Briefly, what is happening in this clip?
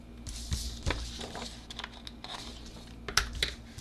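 Small scissors snipping off the part of a paper sticker that overhangs the edge of a planner page: a run of light snips and clicks, with paper rustling as the page is handled.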